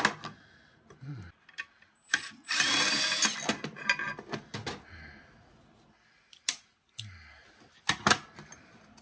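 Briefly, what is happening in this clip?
Milwaukee cordless drill/driver running in several short bursts.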